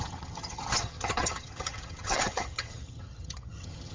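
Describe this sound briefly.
Whole grilled duck being torn apart by hand on a metal plate: crisp skin and meat crackling and tearing, with a few sharp cracks as joints snap apart.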